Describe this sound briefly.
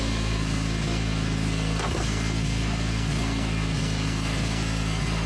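BMW E46 M3 convertible's power soft top folding down, its motor running steadily over the idle of the car's straight-six.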